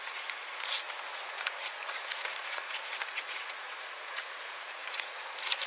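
Steady outdoor background hiss picked up by a police body camera, with scattered light clicks and rustles throughout.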